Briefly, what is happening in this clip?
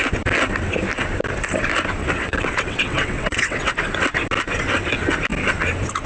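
A person eating rice and curry by hand: chewing and mouth sounds, with fingers working the food, heard as a steady run of small, irregular wet clicks.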